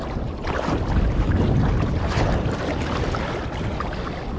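Wind buffeting the microphone, with water sloshing and lapping around a float tube at sea.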